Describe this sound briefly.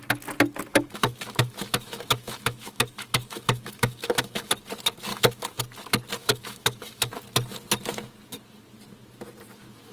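Hand digging tool chipping into packed earth.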